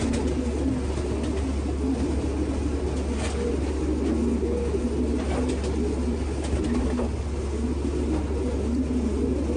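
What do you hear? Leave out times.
A loft full of racing pigeons cooing continuously, many birds at once. A few short, sharp clatters break in.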